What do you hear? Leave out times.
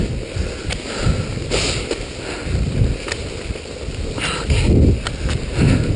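Wind rumbling on the microphone while the skier glides along.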